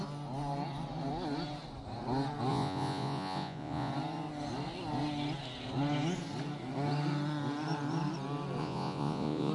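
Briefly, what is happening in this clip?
Small two-stroke petrol engines of several 1/5-scale RC off-road trucks racing together, each revving up and down in pitch as they accelerate and lift off, their buzzing overlapping.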